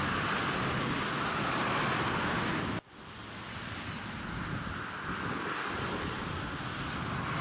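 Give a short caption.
Scania truck on the road: engine running under road and tyre noise, its pitch rising and falling.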